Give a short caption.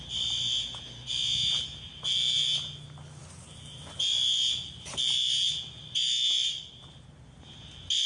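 Fire alarm horns sounding a high tone in repeating groups of three beeps with a pause between them, the standard evacuation pattern.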